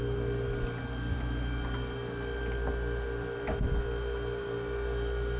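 Steady electrical hum with several held tones in a yacht's engine room, with one sharp knock about three and a half seconds in.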